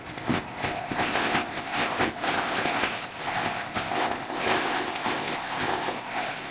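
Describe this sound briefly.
Plastic bubble wrap and packaging crinkling and rustling in a continuous run of crackles as it is pulled and torn off a parcel by hand.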